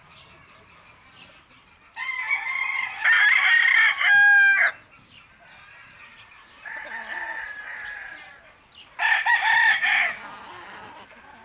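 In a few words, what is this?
rooster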